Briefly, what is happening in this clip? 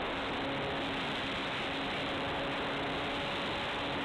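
Electric motor and propeller of a radio-controlled model plane heard from an onboard camera, buried in heavy wind rush from the slipstream.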